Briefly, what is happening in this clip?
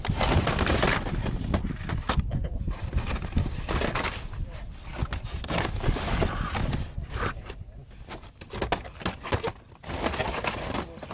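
Carded die-cast toy cars and blister-packed keychains being rummaged through by hand in a plastic bin: irregular crinkling and clacking of plastic blisters and cardboard backing cards.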